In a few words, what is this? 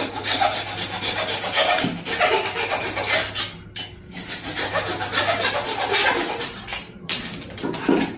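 hand plane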